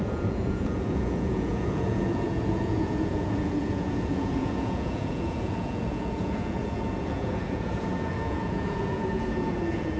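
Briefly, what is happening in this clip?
SMRT C151 metro train pulling into the platform and braking to a stop, with a steady rumble and a motor whine that falls in pitch several times as it slows.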